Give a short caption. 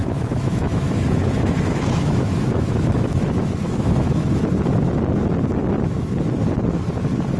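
Heavy wind noise on the microphone over the steady drone of a moving vehicle.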